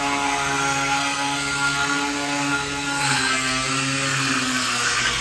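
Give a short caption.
Angle grinder cutting through a shipping container's steel wall: a steady motor whine over a hiss of grinding.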